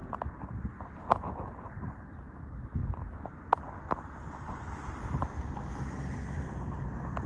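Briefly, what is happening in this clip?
Wind buffeting the microphone in irregular low gusts.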